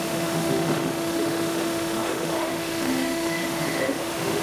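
Milling machine running, its spindle and end mill working over small parts in a fixture: a steady whine over steady machine noise.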